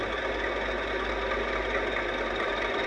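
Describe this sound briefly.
Diesel locomotive engine running steadily, heard through old camcorder audio with a constant hiss.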